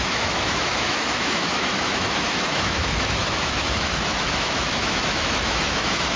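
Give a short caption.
Miners Falls rushing steadily as the water pours down the rock face into the gorge.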